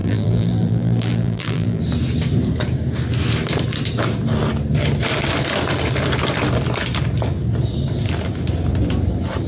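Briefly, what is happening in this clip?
Clear plastic sack crinkling and rustling, with scattered small clicks and knocks of plastic pots being handled.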